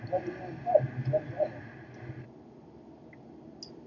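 Low, faint background: a few short, faint voice-like sounds over a steady hiss that cuts off about two seconds in, then a single sharp click of a computer mouse near the end.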